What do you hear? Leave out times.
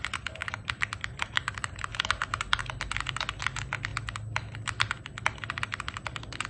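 Continuous fast typing on a Pegasus Alice-layout mechanical keyboard built with Gateron Limbo tactile switches, an FR4 plate and KAT Alpha keycaps: a dense run of key clicks.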